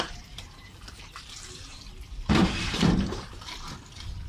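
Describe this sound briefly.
A few sharp knocks and clicks over a faint hiss.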